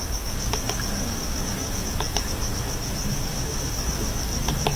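Insect chirping steadily in a high, quick, evenly spaced pulse, with a few faint clicks.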